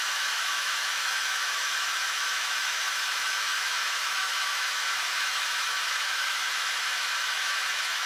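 Steady rushing hiss of air from a ship's ventilation system, even in level throughout.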